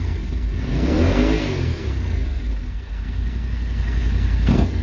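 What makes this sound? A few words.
motorcycle exhaust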